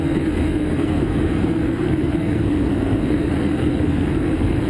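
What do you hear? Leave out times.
Cessna 152's four-cylinder Lycoming engine and propeller running steadily in flight, mixed with a rush of wind over a camera mounted outside under the wing.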